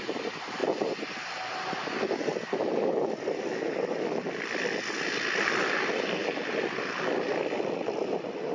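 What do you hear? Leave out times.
Light single-engine propeller aircraft running on an airfield as they taxi and roll on the runway.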